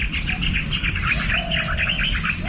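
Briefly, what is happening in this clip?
Birds chirping in the forest.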